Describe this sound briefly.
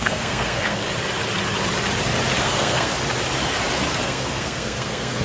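A lifted pickup truck's engine pulls steadily through deep mud while its mud-terrain tyres churn and spatter mud.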